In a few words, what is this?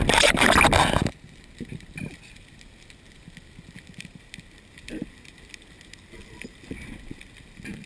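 snorkel breathing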